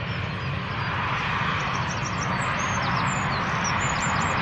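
Twin turbofan engines of a KLM Embraer E-jet at taxi power, a steady jet hiss and rumble that grows slightly louder a second or two in. Birds chirp in short high notes over it.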